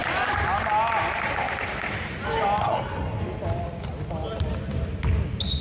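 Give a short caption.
A basketball bouncing and thudding on a hardwood gym floor during play, with sneakers squeaking and players' voices, echoing in a large sports hall.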